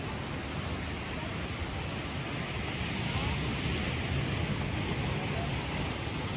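Wind buffeting the microphone over a steady rush of sea surf.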